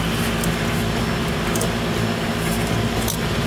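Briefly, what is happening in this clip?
A few sharp metallic clinks of tools or parts being handled.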